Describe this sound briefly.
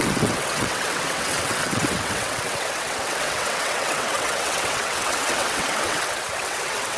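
Water rushing and churning out of the gates of a canal check structure, a continuous steady rush.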